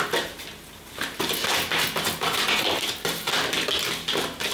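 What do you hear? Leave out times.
A deck of cards being shuffled overhand by hand: quick, irregular flicks and slaps of card on card.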